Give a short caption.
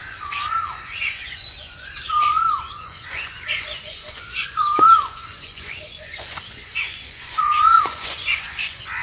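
Morning bird chorus.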